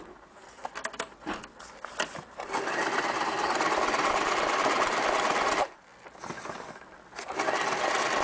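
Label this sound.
sewing machine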